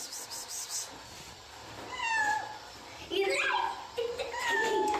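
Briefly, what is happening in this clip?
A cat meowing repeatedly: about five drawn-out meows.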